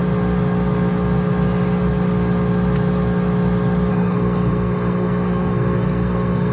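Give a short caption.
Red Sea Reefer 450 sump running: a steady electric hum from the protein skimmer and return pumps over a bed of water flowing and trickling through the sump chambers.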